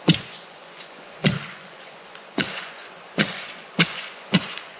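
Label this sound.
ice chopping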